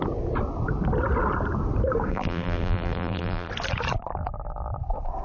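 Water sloshing, splashing and gurgling around a waterproof action camera at the surface, with a sharper splash about three and a half seconds in as it dips under and the sound turns duller.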